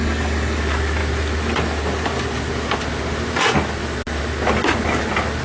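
Three sharp clacks and knocks of a portable gas stove and its hard carrying case being handled and packed away, about 1.5, 3.5 and 4.5 seconds in, the last the loudest, over a steady low hum.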